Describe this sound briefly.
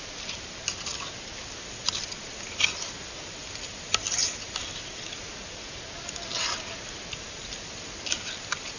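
A plastic fork stirring and scraping a wet mix of bacon and cauliflower mushroom in a small skillet, heard as irregular light clicks and scrapes over a steady high hiss.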